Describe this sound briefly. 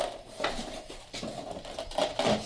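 A Lexus IS F's stock plastic trunk spoiler being worked up off the trunk lid: several sharp clicks and cracks as its small retaining clips pop free, with scraping and creaking in between.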